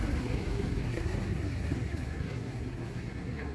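A steady low motor hum, like an engine running, under a faint background hiss, slowly growing quieter.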